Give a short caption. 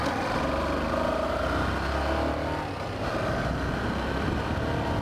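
Yamaha Factor 150 motorcycle on the move, its single-cylinder engine running under steady wind rush on the camera's microphone.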